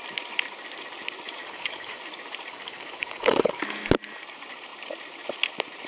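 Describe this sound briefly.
Underwater ambience on a shallow coral reef: a steady faint hiss full of scattered small clicks and crackles, with a few louder knocks late on.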